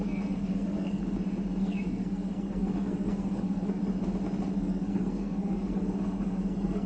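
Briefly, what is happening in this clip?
Midea 0.6 L mini rice cooker with water at a rolling boil under its glass lid: steady bubbling over a low drone.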